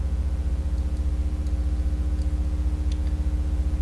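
Steady low hum, with several faint steady higher tones over it and a few faint soft ticks.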